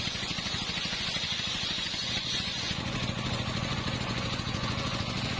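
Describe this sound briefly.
Belt-driven circular sawmill running, its stationary engine droning steadily while the large blade rips coconut-palm (glugu) timber.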